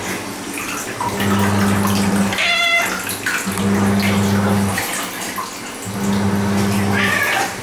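A cat meowing in short, demanding calls: one about two seconds in and two more close together near the end. Under them runs a low hum that comes and goes about every two seconds.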